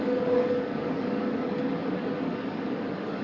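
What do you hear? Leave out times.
Golden Pass Panoramic electric train on the metre-gauge MOB line running along curving track, heard from inside the lead car: a steady rumble of wheels on rail.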